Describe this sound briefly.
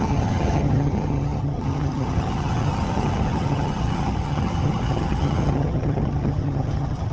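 A dirt-track stock car's engine heard from inside the cockpit, its pitch rising and falling with the throttle as it circles the oval, over a constant rushing noise.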